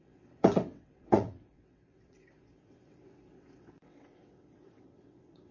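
Two sharp knocks of kitchen utensils, about two-thirds of a second apart, then only a faint steady hum.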